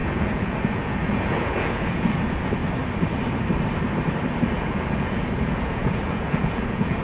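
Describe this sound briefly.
Passenger train running along the track, heard from an open coach door: a steady rumble of wheels on rail mixed with rushing air, with frequent light, irregular clicks.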